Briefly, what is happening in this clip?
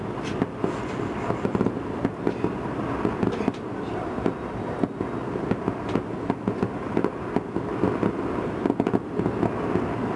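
Distant aerial fireworks bursting without pause, a dense run of overlapping bangs and pops with a few sharper cracks standing out.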